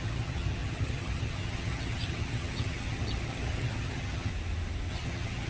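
Outdoor ambience: a steady low rumble, with three short bird chirps around the middle.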